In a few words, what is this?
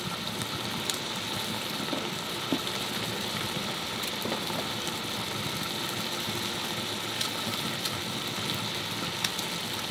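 cooking pot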